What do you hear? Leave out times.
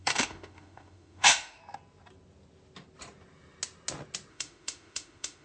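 Stainless steel pressure cooker lid set on the pot with a clatter and clanked shut, a loud metallic clank with a short ring.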